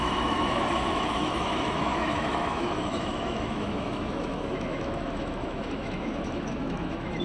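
Model trains running on an operating show layout: a steady, dense running noise that holds level throughout, with a faint low steady tone joining near the end.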